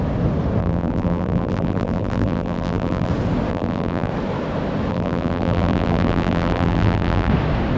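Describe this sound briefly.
Ocean surf breaking and washing up over the shallows in a steady rush of foaming water, with wind buffeting the microphone.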